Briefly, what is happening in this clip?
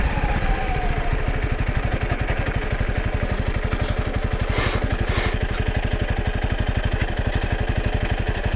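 Honda CRF300L Rally's single-cylinder engine slowing as the motorcycle rolls to a stop.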